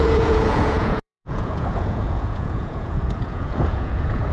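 Wind buffeting the microphone: a steady low rumble with a hiss above it, broken by a split-second drop to silence about a second in.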